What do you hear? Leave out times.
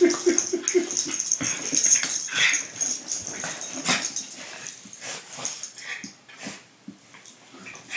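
Two small Jack Russell terriers play-fighting: short growls, breathy grunts and scuffling come and go.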